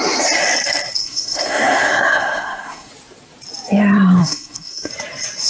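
A person's audible breathing close to the microphone: two long breaths in the first three seconds and another near the end, with a short hummed 'mm' about four seconds in.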